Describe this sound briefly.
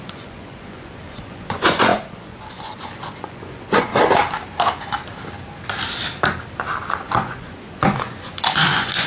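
Paper and a small kraft-cardboard box being handled by hand on a tabletop: irregular rustles, crinkles, scrapes and light taps as the box is handled and a paper label pressed onto it.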